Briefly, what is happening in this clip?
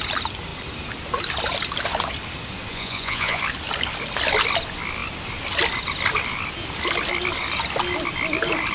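Frogs croaking in short clusters over a steady, high, pulsing trill, with scattered small clicks and splashes.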